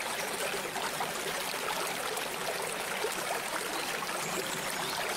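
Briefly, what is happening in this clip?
River water flowing, a steady even rush that does not change, with a few faint clicks.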